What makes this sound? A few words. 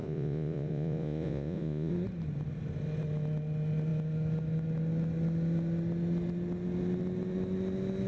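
motorcycle engine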